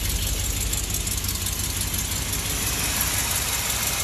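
1985 Chevrolet C10 pickup's engine, fitted with wrapped exhaust headers, idling steadily and evenly with a humming sound, running on its own without the choke shortly after a cold start.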